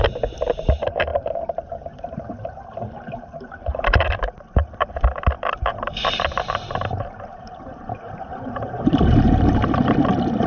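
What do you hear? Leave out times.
A scuba diver breathing underwater through a regulator, recorded by the diver's own camera: hissing inhalations alternate with bubbling, rumbling exhalations over several breaths.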